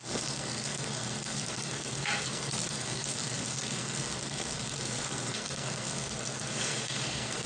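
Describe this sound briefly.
Tuna sisig with a freshly cracked raw egg sizzling in butter on a hot metal sizzling plate, a steady hiss.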